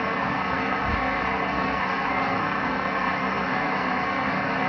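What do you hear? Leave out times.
Jackhammer-style rock drill hammering into a sheer rock face, running steadily without a break.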